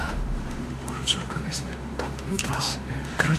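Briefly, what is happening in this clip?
A man whispering close to the microphone, ASMR-style, with a few soft clicks among the breathy words.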